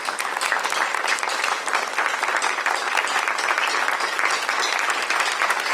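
A banquet audience giving a standing ovation, many hands clapping in a steady, dense applause.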